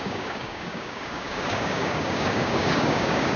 In the dock, Waves and tides
Zoom H2n MS +XY
Lanyu Township, Taitung County, Taiwan, 29 October